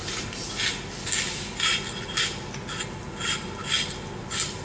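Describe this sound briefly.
A carrot being twisted through a hand-held stainless steel spiral slicer.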